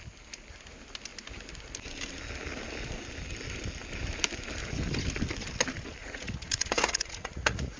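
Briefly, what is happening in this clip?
Santa Cruz Nomad mountain bike riding down rocky singletrack, heard through a GoPro: wind rumbling on the microphone under the rattle and clatter of tyres, chain and frame over loose rock.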